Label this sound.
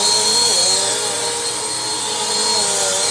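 vacuum cleaner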